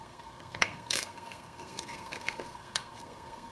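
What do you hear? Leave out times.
Plastic bags of rifle cartridges being handled: a few scattered crinkles and sharp clicks.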